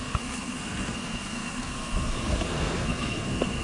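Steady background hiss of a studio microphone with a faint steady hum through it, and a few faint clicks.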